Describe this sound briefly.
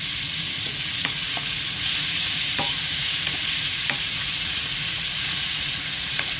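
Ground beef frying in hot oil in a nonstick wok.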